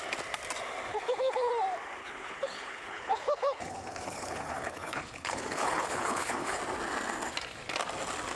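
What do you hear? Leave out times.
Skateboard wheels rolling on pavement, with sharp clacks of the board popping and landing several times.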